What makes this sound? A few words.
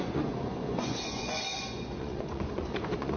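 sparkling water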